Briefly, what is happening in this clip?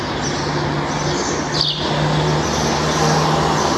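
Small birds chirping over and over in short, high calls, over a steady background hum.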